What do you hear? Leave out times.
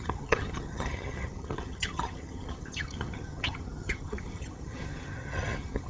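Close-up chewing and crunching of crisp slices of unripe green mango, with irregular sharp crunchy clicks.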